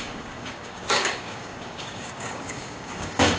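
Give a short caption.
Wooden board pieces handled and knocked on a workbench.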